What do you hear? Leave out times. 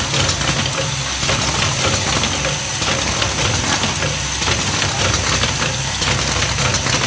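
Automated flint-wheel lighter head assembly machine running: a dense, continuous rapid clatter of its indexing table, pneumatic stations and parts feeders over a steady low hum.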